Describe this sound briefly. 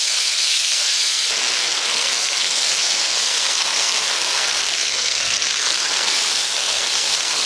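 Marinated chicken 65 pieces deep-frying in a wok of hot oil.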